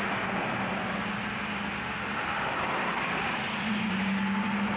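Car driving on a road, heard from inside the cabin: steady engine and tyre noise with a low hum that gets louder about four seconds in.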